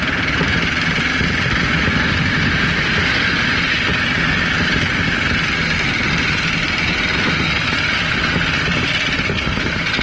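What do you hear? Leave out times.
KTM 690 Enduro R's single-cylinder engine running as the motorcycle rides along an off-road track.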